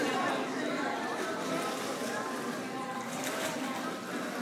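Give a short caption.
Indistinct chatter of several people's voices overlapping, with no clear words.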